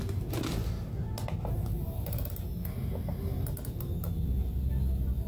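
Scattered light clicks and taps from fingers pressing the buttons of an electric nail file's control unit, setting it to its lowest speed.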